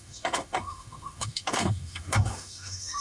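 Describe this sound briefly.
Scattered clicks and taps of a screwdriver and wiring being worked at a car amplifier's terminals.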